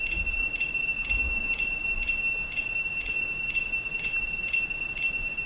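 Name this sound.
voltage tester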